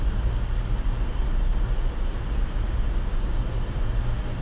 Bereichsbibliothek Architektur und Kunstwissenschaft @ TU Berlin - Enter Bib Architektur und Kunstwissenschaft
Deutschland, 9 March 2022